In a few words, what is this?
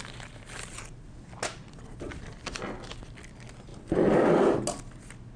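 plastic bag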